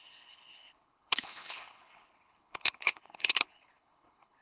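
.17 HMR rifle fired once about a second in, a follow-up shot at a hog, with a short ringing tail of echo. A quick series of sharp clicks follows about a second and a half later.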